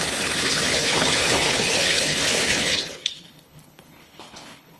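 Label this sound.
water tap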